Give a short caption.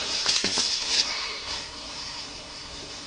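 Handling noise from a handheld camera.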